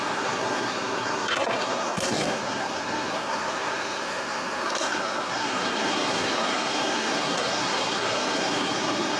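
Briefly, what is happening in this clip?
Narrowboat engine running steadily as the boat cruises along the canal. A few sharp clicks cut across it.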